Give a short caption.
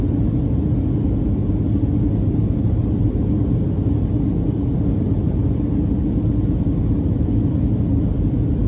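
Cabin noise of a Boeing 737-400 in flight, heard over the wing: a loud, steady low rumble of airflow and its CFM56 jet engines, with a constant hum underneath.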